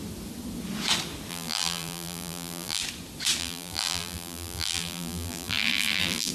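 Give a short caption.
Airsoft guns firing.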